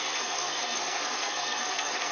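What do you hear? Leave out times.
Hydraulic forging press running with a steady motor and pump hum.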